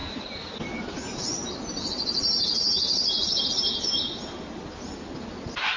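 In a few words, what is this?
birds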